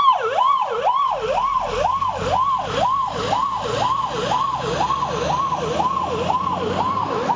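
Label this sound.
siren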